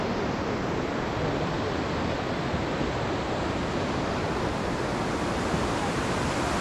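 Steady, even rush of fast-flowing water in a mountain stream.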